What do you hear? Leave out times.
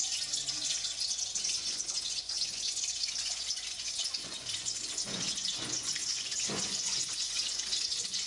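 Balls of pempek adaan (fish and sago dough) frying in hot oil in a wok, a steady sizzle.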